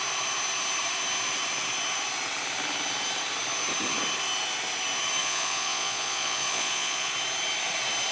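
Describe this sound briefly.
White electric hand mixer running steadily with a high whine, its beaters churning chocolate cake batter in a bowl.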